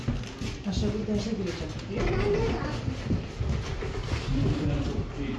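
Indistinct voices of people talking in a small room, with a few light knocks.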